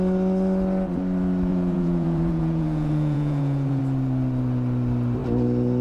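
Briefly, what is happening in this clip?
Suzuki GSX-R1000's inline-four engine running under way.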